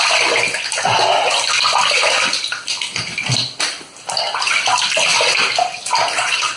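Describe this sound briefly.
Water running and splashing at a bathroom sink as shaving lather is rinsed off the face after a wet shave.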